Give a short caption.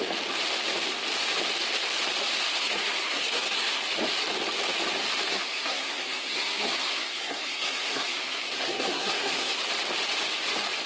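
Typhoon rain falling on a car's windshield and body, heard from inside the cabin: a dense, steady patter with no let-up.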